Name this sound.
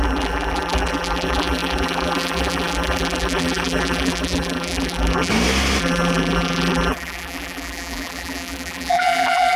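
crossing bell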